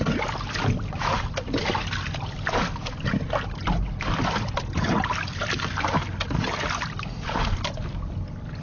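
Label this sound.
water splashing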